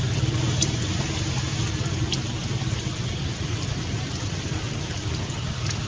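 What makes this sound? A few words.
engine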